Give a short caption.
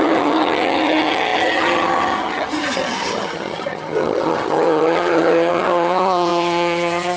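Rally cars at speed on a gravel stage, one after another, engines revving high and dropping through gear changes.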